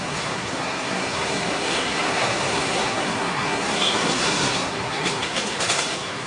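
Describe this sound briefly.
Steady road traffic noise.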